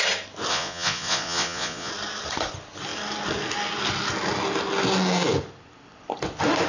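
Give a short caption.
Hand-held immersion blender running in a pot of Parmesan sauce, frothing it.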